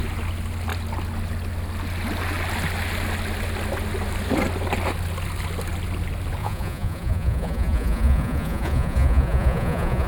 瑞芳區鼻頭里, New Taipei City - sound of the waves
Small village, Sound of the waves, Traffic Sound
New Taipei City, Taiwan, 29 July 2014, ~20:00